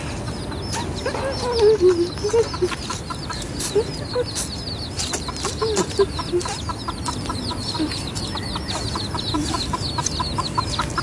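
A mother hen clucking softly while her chicks peep around her: many short, high, falling cheeps that become a fast, continuous run from about a third of the way in.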